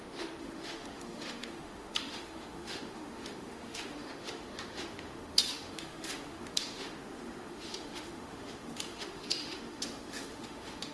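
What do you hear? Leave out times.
Close-up eating sounds: chewing and mouth smacks on boiled shrimp, with shrimp shells cracked and peeled by hand, making a stream of small irregular clicks and crackles over a steady background hum.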